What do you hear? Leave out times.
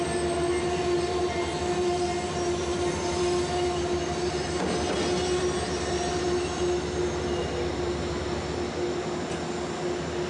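A train running close by, loud and steady.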